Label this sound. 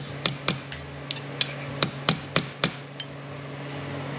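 hammer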